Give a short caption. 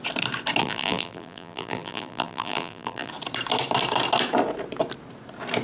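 Hand tools and a short PVC plastic pipe piece being handled and worked on a workbench.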